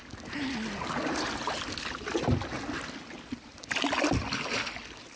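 Kayak paddle strokes in water: the blade splashes in twice, a little under two seconds apart, over a steady light wash of water.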